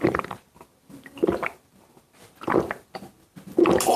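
A man gulping a drink from a small glass: four swallows about a second and a quarter apart, the last the loudest.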